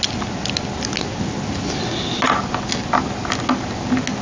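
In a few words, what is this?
LEGO bricks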